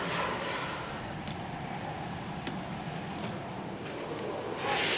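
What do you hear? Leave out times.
A steady low engine drone that slowly fades.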